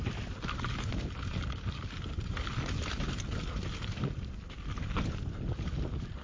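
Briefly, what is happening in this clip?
Specialized Enduro Evo mountain bike descending a dirt trail at speed: tyres rolling over dirt and roots, with frequent sharp knocks and rattles from the chain and frame, and wind buffeting the microphone.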